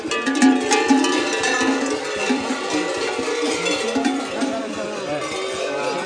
Soundscapes > Other
surva dancing aggressive
Stereo field recording from the famous Surva folk festival in Pernik, Bulgaria. Captures the rhythmic sounds of Survakari (masked dancers) performing a traditional Bulgarian horo dance. The recording features jingling bells, footsteps, crowd ambience, and the deep, resonant beat of the tupan (a large traditional bass drum). A vibrant and energetic example of Bulgaria’s intangible cultural heritage.
surva, dancing, folk, bells